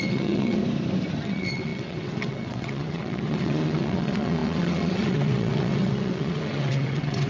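Street traffic with a motor engine running steadily close by, and a few light clicks.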